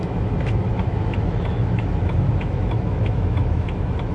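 A car's steady low rumble as it drives, with a light, even ticking about three times a second.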